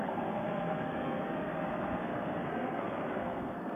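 Paramotor trike engine running steadily in cruising flight, mixed with wind noise. It is heard through a Bluetooth helmet headset microphone, which makes it narrow and muffled.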